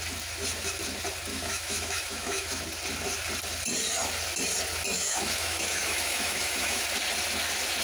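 Onion, tomato, ginger-garlic and chilli masala sizzling in a metal pan, loosened with a splash of water, while a steel spatula stirs and scrapes it. There are a few louder scrapes against the pan a little past the middle.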